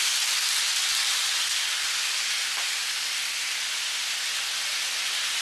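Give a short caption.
Toy train running around an oval track.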